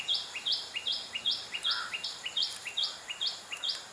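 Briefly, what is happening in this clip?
Outdoor ambience with a steady high whine and scattered short clicks.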